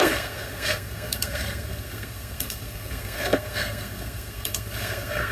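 Computer mouse clicks: one sharp click just after the start and several fainter ones scattered through, over a steady low hum.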